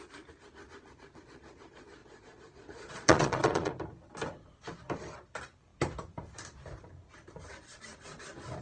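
Scraping and rubbing on a dog sled's runner: one loud, long scrape about three seconds in, then a quick run of short scraping strokes, with fainter rubbing around them.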